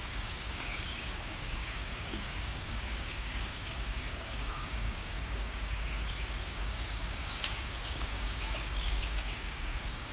Soundscapes > Nature
Forest Ambience, Chiang Mai, Thailand (March 7, 2019)
This is a field recording of a forest in Chiang Mai, Thailand, captured on March 7, 2019. You can hear the natural soundscape, including birds, insects, and distant rustling leaves.
ambience, birds, Chiang, field, forest, insects, jungle, Mai, nature, recording, Thailand, tropical